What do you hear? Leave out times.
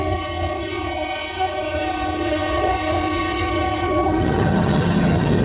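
Diesel freight locomotive's multi-chime air horn sounding a series of long and short blasts. Between the blasts, the passing freight cars rumble and clatter along the rails.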